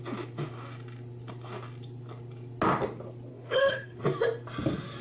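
A person with a big mouthful of curry straining to swallow it: short muffled mouth and throat noises, a loud sharp cough-like burst about three seconds in, and brief groaning sounds soon after. A steady low hum runs underneath.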